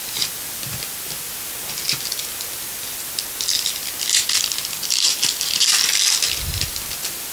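Foil trading-card pack wrapper crinkling and tearing as the cards are worked out of it by hand, in short bursts of crackle that are loudest a little past the middle.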